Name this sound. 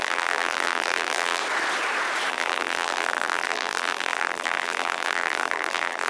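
audience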